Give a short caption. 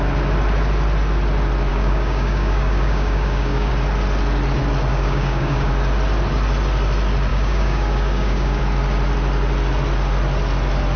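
Fortschritt ZT 300 tractor's six-cylinder diesel engine running steadily, heard from inside its cab while pushing snow.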